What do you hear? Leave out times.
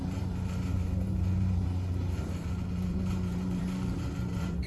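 Westinghouse hydraulic elevator running, heard from inside the car: a steady low hum with two held tones.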